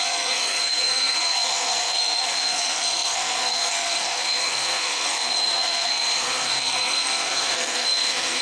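AOETREE leaf blower running, a steady high whine over the rush of air as it blows leaves. Near the end the whine drops in pitch as the blower spins down and fades out.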